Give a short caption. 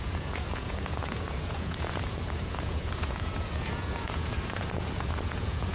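Steady outdoor background noise: a low rumble with a light hiss and scattered small clicks.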